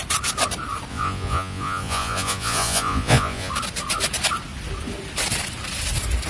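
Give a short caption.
A cloth rubbing quickly over a scooter speedometer's plastic dial face in rapid short strokes.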